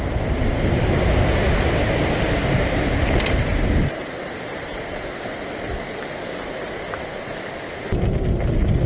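Wind buffeting a bike-mounted camera's microphone over the rumble of a mountain bike rolling down a rough, rocky trail. The heavy low rumble drops away about three and a half seconds in and comes back near the end, with one sharp click in between.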